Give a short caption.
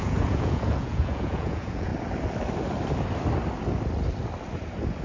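Wind buffeting the microphone over the steady noise of cars driving past on a cobbled street.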